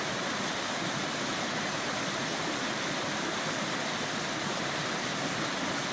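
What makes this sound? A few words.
stream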